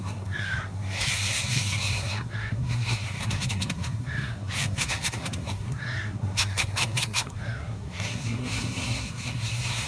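Soft breathy blowing through pursed lips onto a freshly glued false eyelash strip, to dry the lash glue until it is tacky enough to apply. Two long gentle breaths of about two seconds each, one early and one past the middle, with faint small clicks between them.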